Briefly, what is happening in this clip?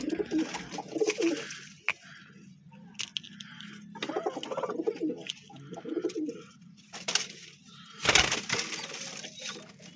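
Domestic pigeons cooing over and over, low rolling calls in a loft.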